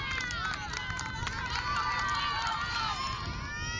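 Several women's voices cheering and shouting at once, high and overlapping, with a few sharp claps in the first second or so.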